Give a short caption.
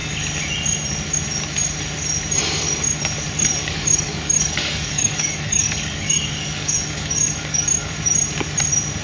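Rainforest insect calling.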